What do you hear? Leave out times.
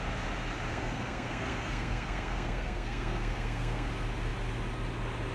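A passing vessel's engines drone steadily under wind rumble on the microphone and water noise.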